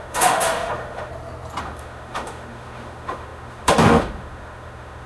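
A few light knocks and clatter, then a single loud bang about four seconds in.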